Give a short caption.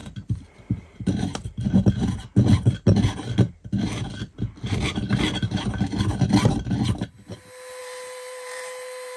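A steel blade scraping rotted wood and rust out of the eye of a rusty forged hammer head, in irregular rasping strokes.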